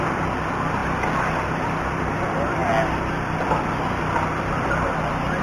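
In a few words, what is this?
ambient noise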